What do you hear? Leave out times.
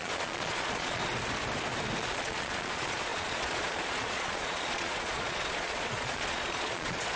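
Steady heavy rain pouring onto rainforest foliage.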